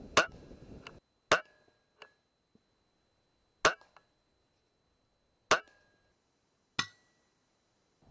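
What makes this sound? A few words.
air rifle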